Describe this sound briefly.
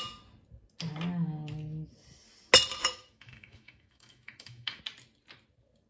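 Ice cubes dropped into a tall drinking glass.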